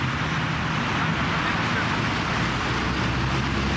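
Steady city street noise: traffic hiss and rumble.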